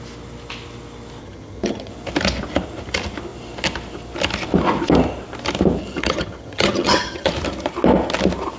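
Hard plastic snowmobile glovebox parts being handled and fitted together on a wooden bench: irregular clicks, knocks and light rattles that start about one and a half seconds in.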